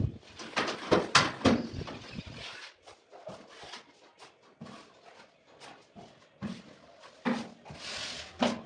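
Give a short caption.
Steel finishing trowel spreading and scraping joint compound over drywall joints: a run of irregular scraping strokes of the blade against the board.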